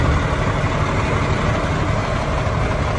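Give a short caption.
1990 International water truck's Cummins diesel engine idling steadily.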